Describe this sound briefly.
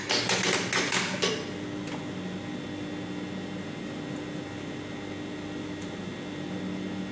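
Brother industrial sewing machine stitching in three short runs, each with a string of sharp clicks and knocks, and a few single knocks in between. A steady low hum lies underneath.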